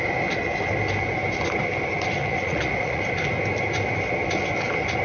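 Foil origami paper crinkling and clicking under the fingers as a folded strip is pressed flat and turned, many small irregular crackles. A steady high tone runs underneath.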